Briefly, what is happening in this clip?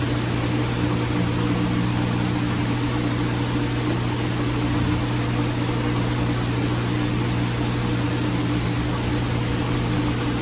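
Room tone: a steady low hum with a faint hiss, unchanging throughout.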